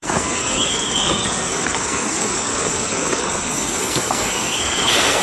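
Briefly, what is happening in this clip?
Insects buzzing steadily at a high pitch over an even rushing noise.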